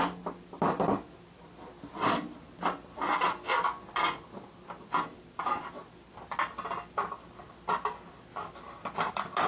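A knife being worked into the thin sheet metal of a cookie tin to cut slashes: an irregular run of sharp metallic taps and clanks, with a few louder knocks near the start and about nine and a half seconds in.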